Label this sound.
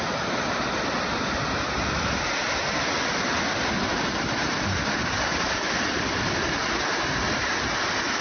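surf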